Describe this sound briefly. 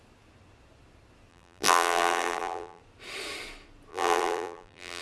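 A man breathing hard and deliberately while pressing a barbell overhead, drawing air in and forcing it back out.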